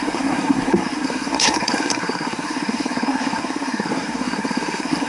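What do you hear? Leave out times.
Dirt bike engine idling steadily, with a few sharp clicks and knocks.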